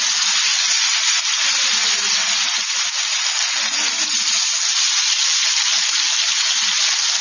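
Masala-coated pomfret pieces sizzling steadily as they shallow-fry in hot oil on a cast-iron dosa tawa, with more pieces being laid into the oil.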